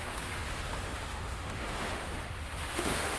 Western tip of Tommy Thompson Park. Zoom H4n with standard foam wind cover. Begins with sound of what appeared to be a dredging boat or something similar, leaving a harbour area off to the right. Later, a pleasure cruiser comes in from the left, towards the harbour. Eventually, wakes from the two boats can be heard breaking on the shore.